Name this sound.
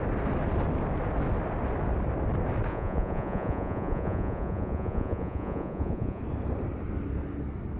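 wind noise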